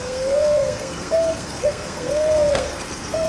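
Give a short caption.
A bird calling.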